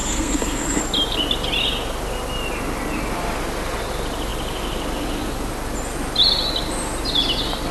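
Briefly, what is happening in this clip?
Several small birds singing and calling.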